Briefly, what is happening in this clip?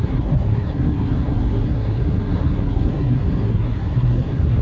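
Road noise heard from inside a moving car on a wet street.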